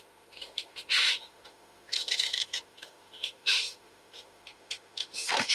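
Small craft scissors fussy-cutting cardstock around a stamped flower image, a series of short snips with pauses between them, the loudest near the end.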